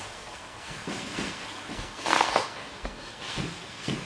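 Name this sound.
cloth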